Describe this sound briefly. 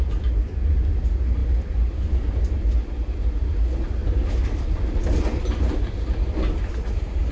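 Ride in a moving passenger train: a steady low rumble from the running gear.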